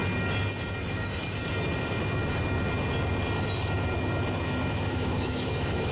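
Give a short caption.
Double-stack container train rolling past at a grade crossing: a steady rumble of wheels on rail, with clusters of clicks from wheels crossing the rail joints and steady high squealing tones above.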